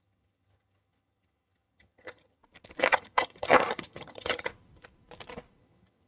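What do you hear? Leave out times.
Shiny hockey card pack wrapper being torn open and crinkled by hand.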